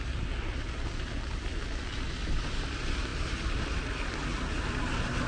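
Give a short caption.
Street traffic on wet roads.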